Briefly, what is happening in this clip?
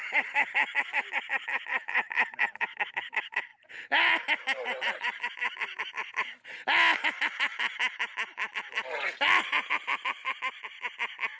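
A person laughing hard and breathlessly in four long bouts. Each bout begins strongly and trails off into a rapid run of short pulses.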